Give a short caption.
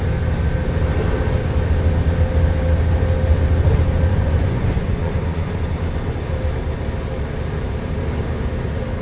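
Alstom LINT 41 H diesel multiple unit standing with its diesel engines idling.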